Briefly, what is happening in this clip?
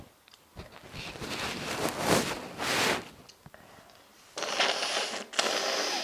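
A woman's forceful nasal blasts.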